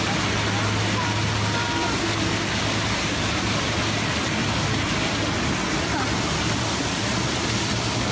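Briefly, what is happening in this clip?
Waterfall pouring into a pool, a steady rushing splash, with people's voices murmuring behind it.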